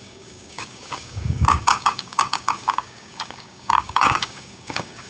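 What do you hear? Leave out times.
Hard plastic clicks and knocks from a toy RC monster truck's battery-compartment flap as it is pressed down and flipped open, with hands handling the plastic body.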